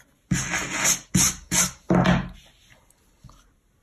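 Wire slicker brush drawn through a lock of dyed mohair, about four quick scratchy strokes in two seconds, the last the loudest.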